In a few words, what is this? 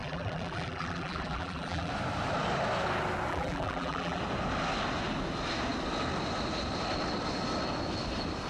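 jet airliner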